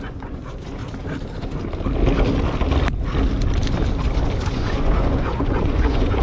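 Mountain bike rolling along a dry-leaf forest trail: tyres crackling over the leaves and the bike rattling, with wind rumbling on the camera microphone. The rumble grows louder about one and a half seconds in as the bike picks up speed, and there is a sharp click a second later.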